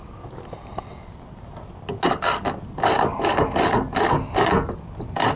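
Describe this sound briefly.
Hand ratchet wrench clicking in four bursts of strokes with short pauses between, as a bolt is worked on a bumper quick-release clip mount.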